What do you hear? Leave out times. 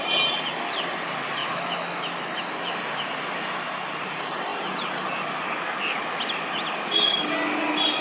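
Birds calling over a steady background hiss.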